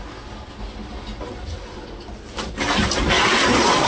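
Cardboard box being slid across a hard floor: a rough scraping rustle that starts about three seconds in and lasts just over a second, after faint room noise.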